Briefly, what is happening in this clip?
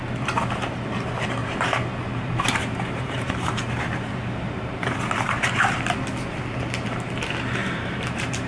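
Cardboard box of wart bandages being handled and opened by hand: scattered small clicks and crinkles of paperboard and packaging, over a faint steady hum.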